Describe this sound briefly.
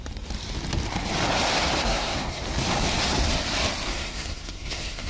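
Wheat seed pouring from a woven plastic sack into a metal bin.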